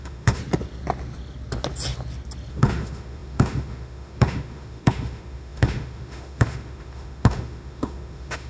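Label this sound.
thuds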